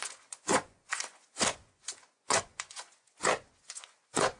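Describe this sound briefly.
Thick white slime being stretched, folded and pressed by hand, giving a crinkly, tearing crackle.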